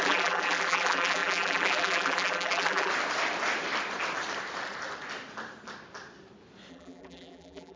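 Audience applauding: loud, dense clapping that dies away over the second half, leaving a few scattered claps near the end.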